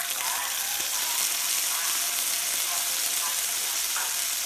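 Hida beef sizzling steadily on a tabletop yakiniku grill: a continuous frying hiss.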